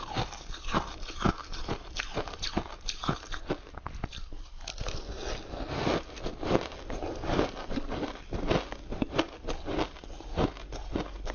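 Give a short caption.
Crushed ice being bitten and chewed with the mouth, a rapid, continuous run of loud, sharp crunches.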